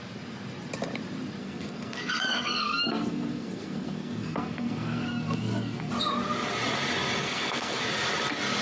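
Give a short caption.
Light knocks and taps of a steel square and marking pen handled on a wooden block at a workbench.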